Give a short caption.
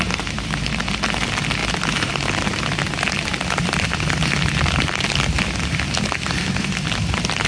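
Steady rain falling, a dense patter of small drop ticks with a few sharper single drops among them. A low steady rumble runs underneath.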